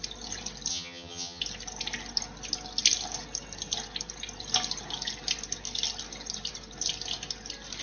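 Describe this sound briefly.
Kitchen tap running into a stainless steel sink while hands rub and rinse a piece of salted cod under the stream, water splashing and spattering on the steel as the salt is washed off.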